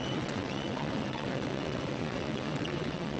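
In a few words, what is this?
crossing signal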